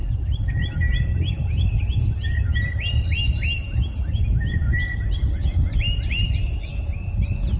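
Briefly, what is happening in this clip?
A chorus of small animals calling outdoors.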